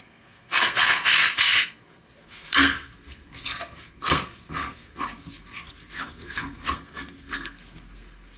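Screwdriver scraping and rasping inside a hole in a rusty chainsaw's housing. Four loud scrapes come about half a second in, then one sharp scrape, then lighter strokes about twice a second that fade out near the end.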